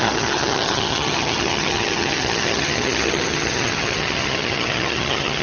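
Triberg Waterfall cascading over mossy rocks: a steady, even rush of falling water.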